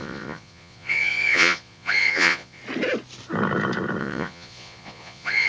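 A horse snorting, blowing hard through its nostrils twice, with short high-pitched whinnying calls in between and near the end.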